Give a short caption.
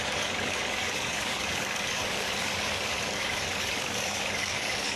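Tractor's diesel engine running steadily at constant speed, powering an irrigation water pump.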